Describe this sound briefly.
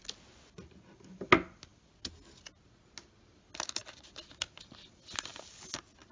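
Foil wrapper of a sealed trading-card pack crinkling and clicking as it is handled.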